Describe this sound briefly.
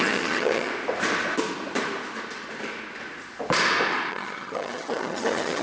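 A rubber playground ball thrown and bouncing on the floor, with quick running footsteps.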